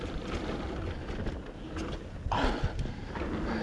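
Mountain bike rolling fast down a dirt singletrack: tyres on packed dirt and the bike rattling, under steady wind buffeting the microphone of the mounted action camera. A brief louder burst of noise comes about two and a half seconds in.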